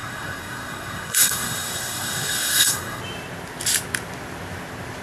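Leaf shutter of a Mamiya-Sekor 80mm f/2.8 twin-lens panel being worked: a sharp click about a second in, another click about a second and a half later, then two lighter clicks close together near the end.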